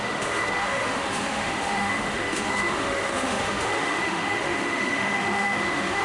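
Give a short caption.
Sanitaire SC899 upright vacuum running steadily with a high motor whine as it is pushed over carpet.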